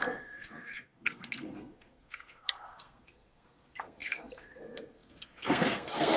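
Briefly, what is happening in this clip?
Handling and movement noise in a recorded interview room: scattered clicks and knocks.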